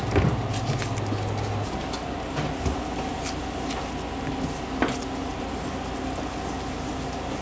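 Steady mechanical hum of kitchen equipment, with a lower drone that stops about one and a half seconds in. A few soft knocks and taps come from gloved hands portioning and rolling bun dough on the counter.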